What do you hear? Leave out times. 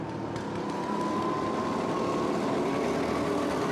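Go-kart engines running as karts lap the track, a mix of several small engines.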